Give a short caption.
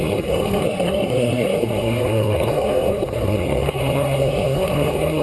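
Suzuki V-Strom 650's V-twin engine running as the motorcycle rides a dirt trail, its pitch rising and falling several times with the throttle, over steady ride and wind noise.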